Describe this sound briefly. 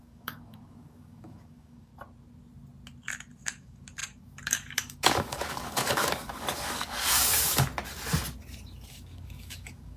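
Hands handling packaging: small clicks and taps of plastic bottles and caps.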